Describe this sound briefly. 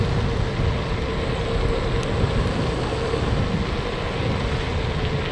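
Wind buffeting the microphone and a road-noise rumble while moving along a street.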